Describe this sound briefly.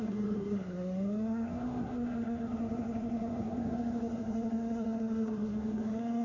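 FPV racing quadcopter's brushless motors and propellers whining, heard from the onboard camera.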